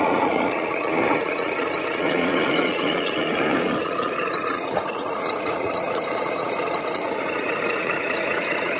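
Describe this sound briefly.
Sound module of a 1/14-scale RC Mercedes 2638 truck playing a diesel truck engine through its small speaker while the model drives.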